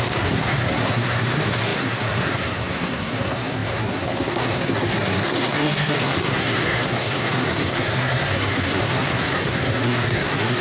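Model Class 47 locomotive and its Mk3 coaches running on the layout's track: a steady electric motor and the rumble of wheels on rail, with a faint high whine.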